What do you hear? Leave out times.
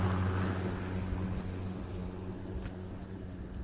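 Ryobi 40-volt brushless cordless self-propelled lawn mower running and cutting grass, a steady hum.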